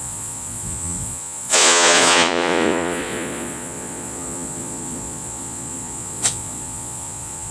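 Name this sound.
rifle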